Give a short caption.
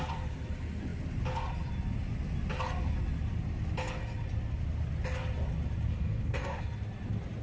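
Heavy construction machine's diesel engine running steadily.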